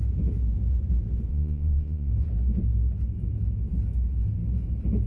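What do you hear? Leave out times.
Mugunghwa-ho passenger train running along the track: a steady low rumble of wheels and running gear.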